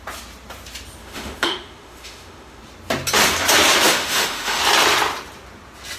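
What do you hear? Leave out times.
Ice cubes dropped into a drinking glass, clattering and clinking.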